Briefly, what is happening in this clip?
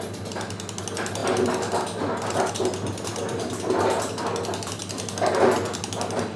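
Mallet driving a steel hand chisel into stone: a run of sharp, irregular taps as the carver chips away at the work.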